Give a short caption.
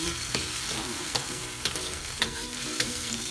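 Oil sizzling in a wok while a metal wok spatula scrapes and clicks against the pan, stir-frying diced carrot and prawns.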